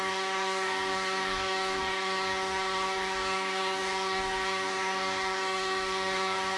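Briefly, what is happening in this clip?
Motor and propeller of a foam RC plane whining at a steady pitch, heard up close from on board.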